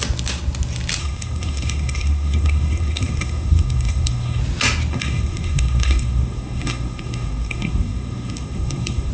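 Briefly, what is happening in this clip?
Adhesive patterned vinyl being peeled off transfer tape by hand, faint crinkling and crackling with a few sharper snaps.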